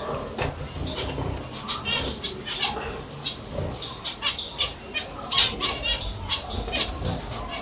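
Caged pet finches chirping in short, high calls and fluttering their wings, with light clicks scattered throughout.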